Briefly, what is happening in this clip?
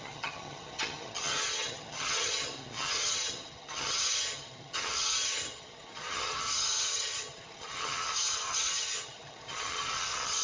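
Wood lathe running with a steady hum while a turning gouge cuts the spinning wood blank.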